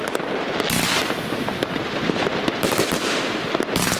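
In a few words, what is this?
firework cake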